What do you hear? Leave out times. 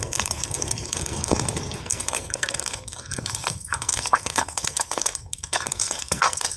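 Food frying in a wok over an open wood fire. First come sparse crackles and pops from the melting butter and the fire.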